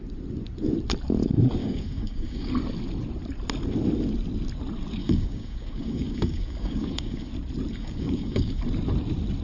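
Kayak out on the water, heard through an action camera's microphone: a steady low rumble of wind and water, with a handful of sharp knocks at irregular intervals.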